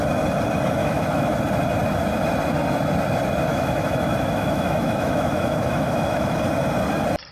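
Propane turkey-fryer burner running under the pot of oil with a steady roar, a few faint whistling tones above it. The roar stops suddenly near the end, leaving much quieter sound.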